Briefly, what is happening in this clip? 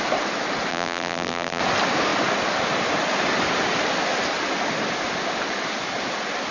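Small sea waves washing onto a sandy beach, a steady wash that swells and eases gently.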